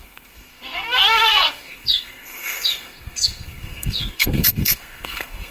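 A single wavering bleat lasting under a second, about a second in, then a few short high chirps. Near the end comes a quick cluster of sharp knocks, the loudest sounds.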